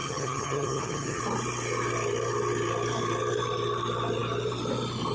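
Diesel engines of a JCB 3DX backhoe loader and a Sonalika DI 740 tractor running steadily, with a constant low hum.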